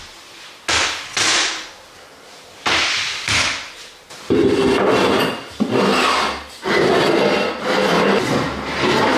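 A few sharp wooden knocks as flooring boards are handled and set down, then from about halfway a run of repeated rubbing and scraping strokes on bare wooden floorboards, about one a second.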